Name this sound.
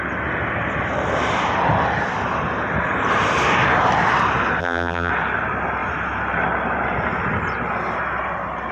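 excavator engine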